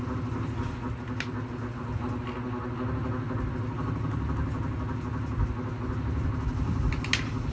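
A steady low mechanical hum runs throughout, with a couple of light clicks about a second in and near the end.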